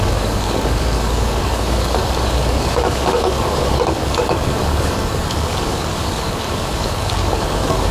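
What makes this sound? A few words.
animal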